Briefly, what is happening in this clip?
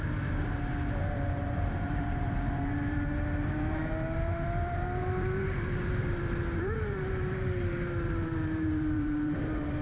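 2012 Kawasaki ZX-6R inline-four with an M4 Tech 1 exhaust, heard at riding speed under heavy wind rush.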